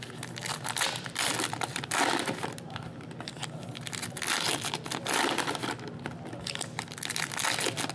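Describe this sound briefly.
Foil wrappers of trading card packs being torn open and crinkled by hand, in repeated bursts of rustling.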